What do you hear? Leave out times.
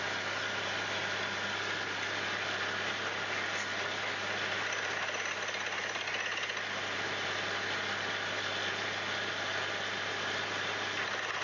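Borewell drilling rig running steadily under load while drilling: a continuous engine and compressor drone with percussive hammering, as muddy water and cuttings are blown out of the bore hole.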